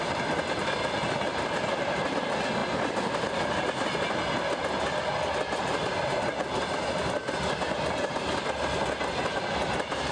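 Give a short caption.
Freight train's hopper and open gondola wagons rolling past close by, steel wheels on the rails making a steady, loud clatter.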